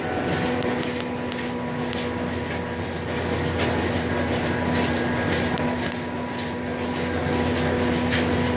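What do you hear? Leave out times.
A steady machine hum with a few held tones.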